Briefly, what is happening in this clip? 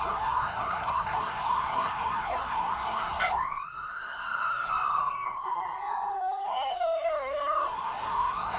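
Several fire-truck sirens wailing and yelping at once, overlapping, over the low rumble of the trucks' engines as they pass.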